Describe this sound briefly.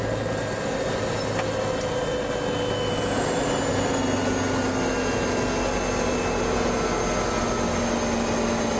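Helicopter on the ground with its engine and rotor running.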